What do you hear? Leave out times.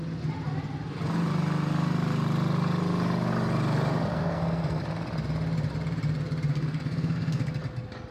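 Small 125cc petrol quad bike engine running.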